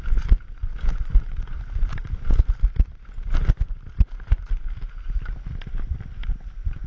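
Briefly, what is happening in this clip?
A Scott Gambler downhill mountain bike descending a rough dirt and rock trail: tyres rolling over dirt and stones, wind buffeting the microphone, and frequent sharp knocks and rattles of the bike over bumps.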